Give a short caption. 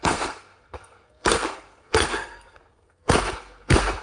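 Pistol shots fired through a practical-shooting course of fire: about twenty sharp reports, many in quick pairs, with short pauses between strings as the shooter moves and switches targets.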